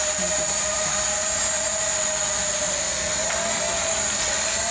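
HJ28 toy mini quadcopter hovering, its small motors and propellers whining steadily with a high buzz. The pitch sags slightly midway and rises again near the end, where there is a brief click.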